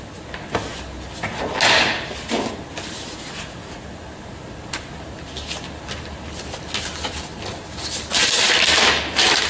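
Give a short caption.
Sheets of paper rustling and sliding as they are handled and laid on the bed of a small etching press, with scattered light knocks and taps.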